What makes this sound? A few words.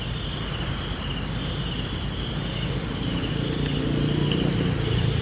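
insects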